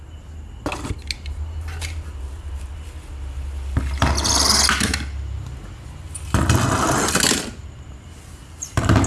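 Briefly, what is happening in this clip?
Small die-cast metal toy cars being handled: about nine separate short scrapes, clinks and rustles as they are taken out of a cardboard box and set down.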